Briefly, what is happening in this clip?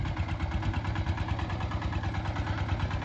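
Single-cylinder diesel engine of a two-wheel walking tractor (power tiller) running with a steady rhythmic chug.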